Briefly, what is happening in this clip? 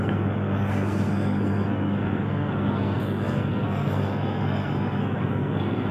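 Motorcycle engine running steadily, a constant low drone with no change in pitch.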